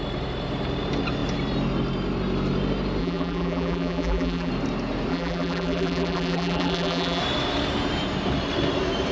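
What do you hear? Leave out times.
Engine of a farm vehicle loaded with about two tonnes of lime running steadily.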